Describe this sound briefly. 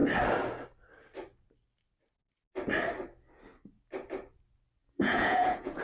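A man breathing hard with the effort of bodyweight dips.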